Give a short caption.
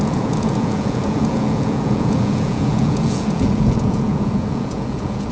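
Mazda CX-3 driving, heard from inside the cabin: a steady low rumble of engine and tyres on a wet road.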